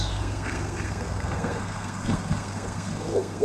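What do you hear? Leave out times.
A pigeon cooing in two runs of low, evenly spaced notes.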